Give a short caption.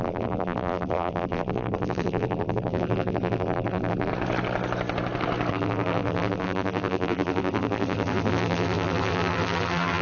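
UH-1 utility helicopter running close by, the rapid beat of its two-bladed main rotor over a steady turbine whine, as it flies in low and sets down.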